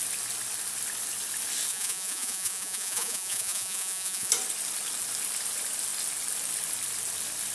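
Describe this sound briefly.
Freshly cooked sambal chili sizzling faintly and steadily, still hot.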